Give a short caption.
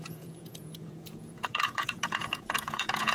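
Hand pop-rivet tool setting rivets through PVC pipe.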